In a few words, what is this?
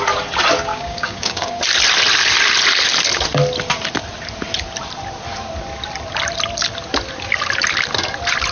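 water splashing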